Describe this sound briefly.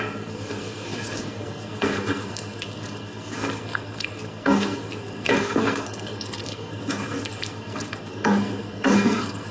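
A spatula knocking and scraping against a metal kadai while thick gravy is stirred: about eight short, spaced-out knocks over a steady low hum.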